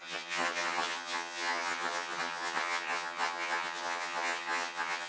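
A small audience applauding, the clapping breaking out suddenly and going on dense and steady.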